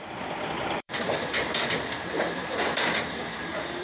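Truck running for about a second. After a break comes the clatter of cattle unloading from a stock trailer: hooves knocking on the metal floor and sides, with several sharp bangs, the loudest near the end.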